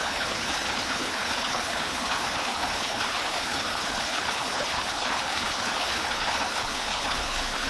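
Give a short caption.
Shallow, rocky creek running over stones: a steady, even rush of flowing water.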